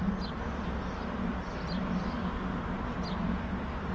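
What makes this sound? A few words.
machinery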